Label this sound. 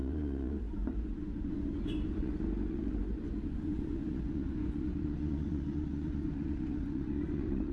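motorcycle engine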